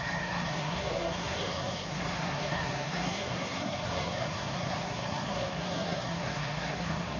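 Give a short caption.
Barreto 30SG hydraulic stump grinder's engine running steadily as its cutter wheel grinds into a stump.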